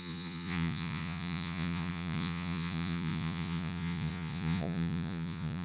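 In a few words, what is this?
whistle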